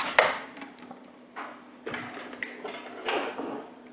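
Handling noise as a pair of strapped FPV goggles is pulled off a foam display head: a sharp plastic click about half a second in, then a few soft scraping rustles.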